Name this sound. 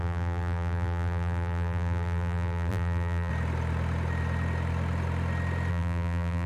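truck engine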